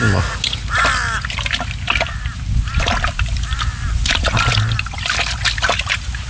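A run of short, arched animal calls, repeated every half second or so, with sharp clicks and scraping from hands digging in a muddy hole.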